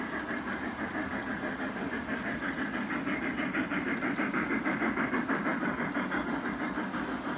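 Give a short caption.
Model steam locomotive and passenger cars running by on the layout's track: a steady rumble of wheels with fast rhythmic clicking, getting louder as the train passes close.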